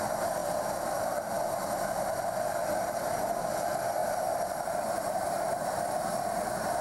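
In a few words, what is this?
turboprop engine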